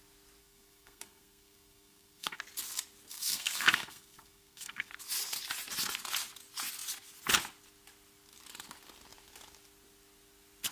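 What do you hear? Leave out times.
Paper pages of an instruction manual rustling as they are leafed through, in irregular bursts with pauses between.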